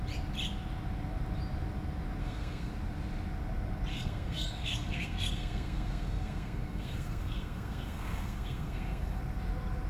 花蓮市民生里, Taiwan - Sitting by the river
Sitting by the river, Environmental sounds, Birdsong
Binaural recordings
Zoom H4n+ Soundman OKM II
Hualian City, Hualien County, Taiwan, 24 February 2014